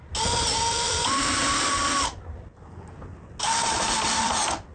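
Cordless drill-driver driving the screws of a door lock's latch faceplate into the door edge: two runs of motor whine, the first about two seconds long and stepping up slightly in pitch partway through, the second about a second long.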